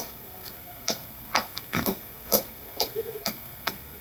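Homemade slime being pressed and poked with a finger, trapped air popping out in an irregular run of about ten sharp clicks and pops.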